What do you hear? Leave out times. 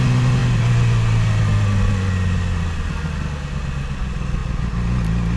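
Yamaha R6 (RJ15) 600 cc inline-four engine heard from the rider's seat, pulling at low speed through the gears: its pitch rises, holds and drops again several times.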